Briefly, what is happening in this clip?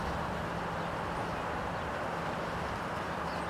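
Steady outdoor city background noise: an even rushing hiss with a faint low engine-like hum underneath, as of distant traffic or machinery.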